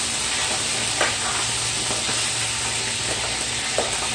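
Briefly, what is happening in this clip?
Frying in a pan: a steady sizzling hiss of hot oil, with a few light clicks and knocks scattered through it.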